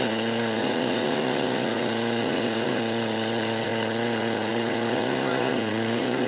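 The engine of a portable fire pump running at high revs and pushing water through the attack hoses, a steady engine note. Its pitch dips briefly about five and a half seconds in, as water reaches the nozzles, then picks up again.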